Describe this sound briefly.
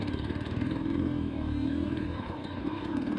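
Motorcycle engine running steadily while riding, its revs rising and falling slightly.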